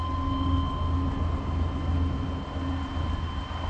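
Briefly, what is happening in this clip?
Propane-fuelled 1994 Chevrolet 3500HD truck engine idling: a steady low rumble.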